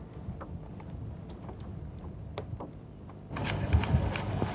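Outdoor location sound: a low rumble of wind on the microphone with scattered light clicks, growing louder about three seconds in.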